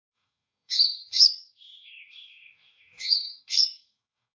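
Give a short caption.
Caged green leafbird (cucak ijo) singing steadily.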